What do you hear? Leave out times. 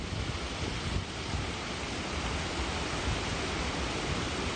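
Small mountain waterfall cascading over mossy rocks: a steady rush of falling water.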